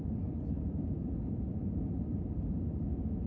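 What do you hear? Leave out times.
Steady low rumble of an Airbus A320-family airliner's jet engines and airflow, heard inside the cabin during the climb after take-off.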